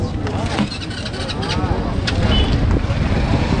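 A scooter's hinged seat being lowered and shut, with one sharp click of the seat latch about a second in, over background voices and a low rumble of market hubbub.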